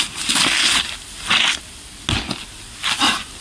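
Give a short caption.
Nylon puffer jacket swishing and shoes scuffing on gritty dirt in short bursts with each taichi movement.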